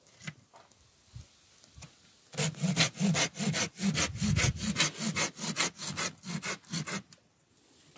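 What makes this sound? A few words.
hand saw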